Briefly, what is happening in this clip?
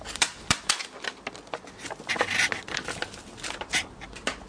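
Stiff black vinyl wrap film crinkling and crackling as it is handled and pressed around a motorcycle fork tube: irregular sharp crackles in clusters.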